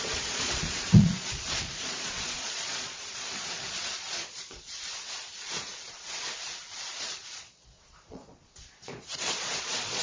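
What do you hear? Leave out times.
Water running and splashing while cow leg and pomo (cowhide) are washed by hand, with a few short low knocks.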